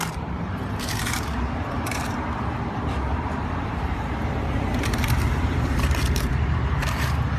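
A small flat object scraped by hand through loose gravelly dirt in a handful of short, scratchy strokes. Beneath it runs a steady low rumble that grows louder about halfway through.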